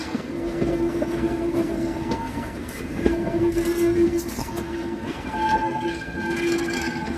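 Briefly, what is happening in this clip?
Vintage passenger coaches of a steam-hauled tourist train rolling past on the rails, wheels clacking over rail joints.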